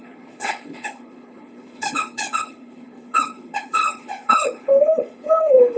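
The squeaker in a plush platypus toy squeaking over and over as a Siberian husky chews on it: about a dozen short, high squeaks that come faster in the second half. Near the end come two longer, lower squeals, the last one falling in pitch.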